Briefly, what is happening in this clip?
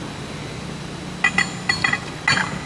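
Altar vessels clinking and being set down on the altar during the preparation of the chalice.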